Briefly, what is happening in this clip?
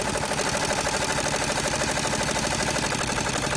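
Multi-needle embroidery machine running steadily, its needle stitching rapidly and evenly as it sews a monogram letter.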